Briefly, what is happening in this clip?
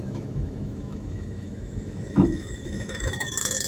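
Light rattling and jangling from a camera moving along a bumpy street on a vehicle, broken by a few short low thumps.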